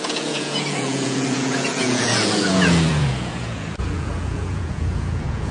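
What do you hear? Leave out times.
A motor vehicle's engine going by on the street.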